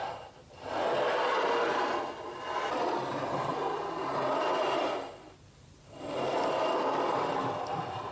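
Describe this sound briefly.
Slow, heavy breathing drawn in four long, noisy swells, a woman breathing deeply as if going into a trance.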